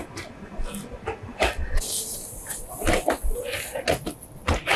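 Hands slapping and patting raw bread dough flat against the inside wall of a tandoor: a string of short, soft slaps, about one every second or so, some in quick pairs.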